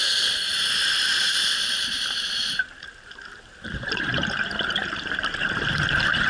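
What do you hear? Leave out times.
Scuba diver breathing through a regulator underwater.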